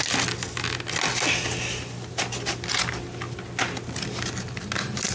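A toy engine's packaging being handled and worked open by hand: irregular clicks, taps and rustles.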